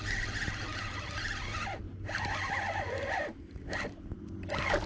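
Spinning reel being cranked, its gears giving a scratchy whir as line is reeled in. It comes in several bursts with short pauses between them.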